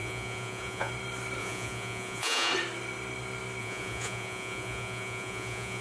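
One sharp metallic hammer strike on steel with a short ring, about two and a half seconds in, with a faint click before it and a light tick after, over a steady background hum.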